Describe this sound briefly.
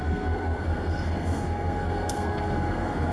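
CSX diesel locomotives running slowly with a steady low engine drone, wheels clicking over rail joints as the train moves.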